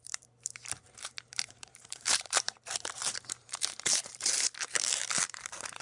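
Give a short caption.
Foil wrapper of a Pokémon Guardians Rising booster pack crinkling and tearing as it is ripped open by hand, in a rapid, irregular run of crackles and rips.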